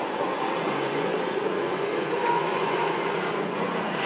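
WDG-3A ALCo diesel locomotive's 16-cylinder 251 engine running as it pulls a passenger train away. It is a steady low drone that firms up about a second in.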